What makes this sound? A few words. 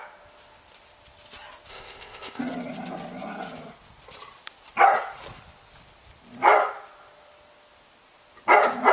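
dog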